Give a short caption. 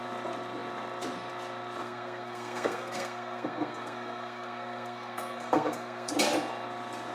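Vertical slow juicer's motor running with a steady hum, while cookware clatters and knocks a few times as a metal strainer bowl is pulled from a lower cabinet.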